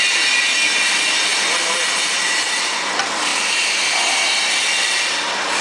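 Automatic washing-filling-capping machine for plastic water bottles running: a steady, loud hiss with a light click a little past three seconds in.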